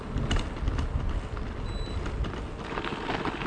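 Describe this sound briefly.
Gravel-bike tyres rolling over a loose gravel track, a steady crunching crackle of small stones, with wind buffeting the microphone.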